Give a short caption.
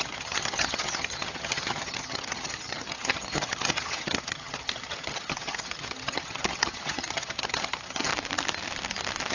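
Steady rain, with a dense patter of individual drops striking close by.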